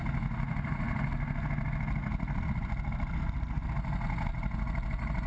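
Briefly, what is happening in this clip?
Ducati 1098S's L-twin engine running on the move, its pitch rising and falling with throttle through the bends, with wind rushing past.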